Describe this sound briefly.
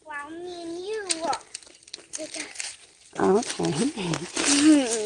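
Footsteps crunching and crackling through dry leaf litter, in scattered short steps with pauses.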